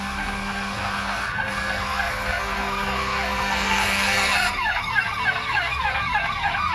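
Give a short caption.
Several fire engine sirens sounding together, mixing a fast yelp with slower rising and falling wails, over steady blasts of a horn.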